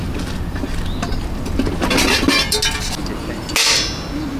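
Metal camp cookware and utensils clinking and clattering as they are handled, with a cluster of knocks a couple of seconds in and a brighter ringing clank near the end.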